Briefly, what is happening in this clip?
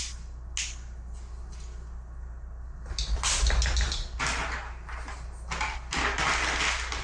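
Objects being handled on a table: two sharp clicks.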